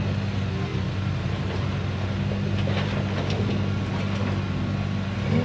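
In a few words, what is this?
vehicle engine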